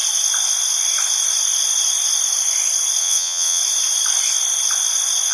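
Steady insect chorus, trilling at several high pitches at once.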